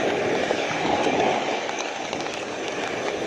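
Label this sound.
ocean waves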